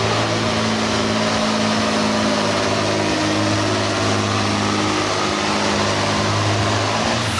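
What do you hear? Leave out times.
Scania truck's diesel engine running hard under heavy load as it drags a truck-pulling sled.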